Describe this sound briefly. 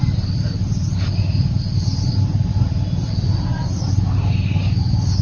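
Outdoor ambience: insects trilling steadily at a high pitch over a low, steady rumble, with a few faint brief chirps.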